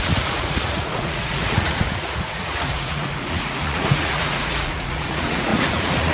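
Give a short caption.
Sea water rushing and splashing against a sailing catamaran's bow as it moves through the water, with wind buffeting the microphone in a low rumble.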